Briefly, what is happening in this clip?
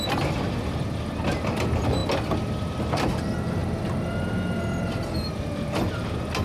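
Mack LR side-loader garbage truck idling while its automated arm grabs, lifts and dumps recycling carts: the engine revs up and down several times as the hydraulics work the arm, with clanks and bangs of the arm and the plastic carts.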